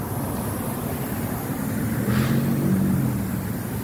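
A road vehicle passing on the street: a low engine hum that swells toward the middle and eases off near the end.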